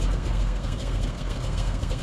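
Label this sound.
engine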